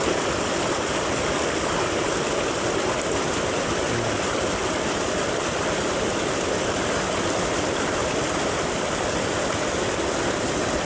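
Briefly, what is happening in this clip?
Steady rushing noise like running water, even throughout, with no distinct events.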